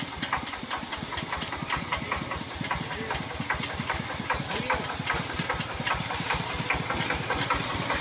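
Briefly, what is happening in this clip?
Kubota rice combine harvester running steadily as it drives on its tracks through a flooded paddy.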